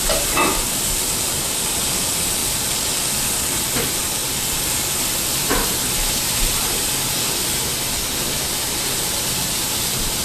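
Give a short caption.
Shrimp and thin slices of raw beef sizzling on a hot electric griddle greased with pork-belly fat, a steady hiss. A few brief clicks come from metal tongs working on the griddle.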